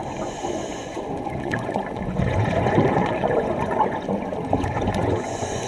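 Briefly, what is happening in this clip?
Scuba diver breathing through a regulator, heard underwater.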